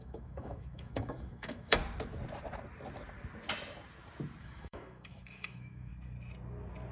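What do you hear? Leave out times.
Sharp clicks from a home breaker panel's circuit breakers being switched and a wall thermostat dial being turned.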